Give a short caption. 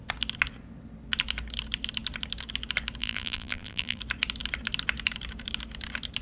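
Typing on a 65% mechanical keyboard with lubed NovelKeys Cream linear switches, a brass plate and PBT keycaps: a steady stream of keystroke clacks with a few short pauses.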